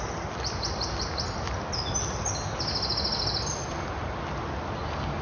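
Songbirds singing: short high trills and chirps overlapping through the first few seconds, over a steady low background rumble.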